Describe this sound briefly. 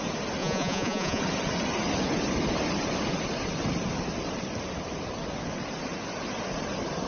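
Steady, dense rush of ocean surf and washing seawater, swelling and easing slowly.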